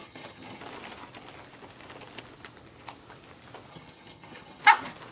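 Samoyed puppy giving one short, sharp yap about five seconds in, against faint scuffling and clicking of puppies at play.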